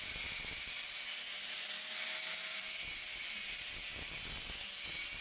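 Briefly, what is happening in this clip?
Skil angle grinder with a thin abrasive disc cutting and grinding steel motorcycle frame tubing: a steady high hiss over the motor's whine, dipping and swelling briefly a few times as the disc bites and eases off the metal.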